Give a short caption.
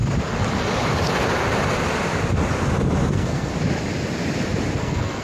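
Small surf breaking and washing up a sandy beach.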